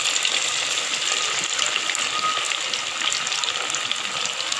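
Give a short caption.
Marinated chicken pieces deep-frying in hot oil: a steady, dense sizzle with fine crackling throughout.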